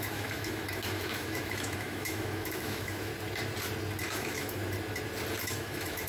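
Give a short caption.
Popcorn kernels popping in hot oil in a covered wok, bursting against the glass lid.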